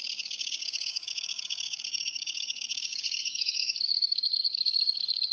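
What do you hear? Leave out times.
Caged lovebird singing a long, unbroken "kekekan" (ngekek) chatter: a rapid, high-pitched trill of repeated chirps.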